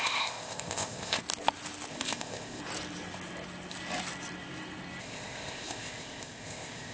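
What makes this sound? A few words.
dog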